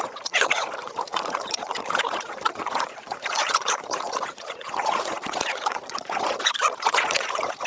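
Liquid being poured through a glass funnel into a glass conical (Erlenmeyer) flask, with irregular small clicks and knocks of glassware.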